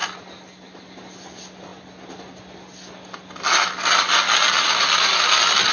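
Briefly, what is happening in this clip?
Small electric motor and plastic gears of a wired remote-control toy car whirring and rattling as it drives over a hard floor.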